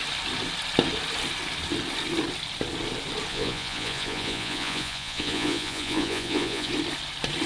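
Coconut milk boiling down in a metal wok, bubbling and sizzling steadily as the oil separates from the curds. A spatula stirring it clicks against the pan a few times.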